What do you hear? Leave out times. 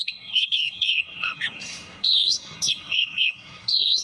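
Oriental magpie-robin (kacer) singing: repeated bursts of loud, rapid, high-pitched chirps and whistles, often the same sharp note several times in a row, with short pauses between phrases.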